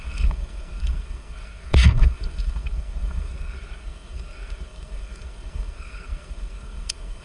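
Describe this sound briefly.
A tree climber handling climbing rope and a metal carabiner or rigging device up in the tree, giving scattered small clicks and rustles against a low rumble.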